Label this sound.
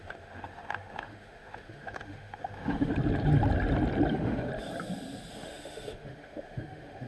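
scuba regulator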